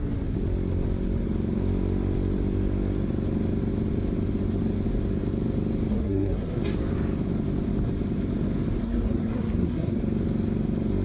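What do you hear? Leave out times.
Vespa PX 150's two-stroke single-cylinder engine running through an aftermarket DRC Victory racing exhaust, its pitch rising and falling with the throttle.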